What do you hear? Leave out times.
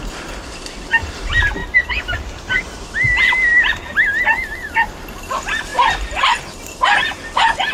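Podenco hounds yelping and barking in bursts.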